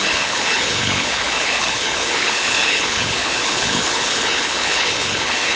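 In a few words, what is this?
electric mixer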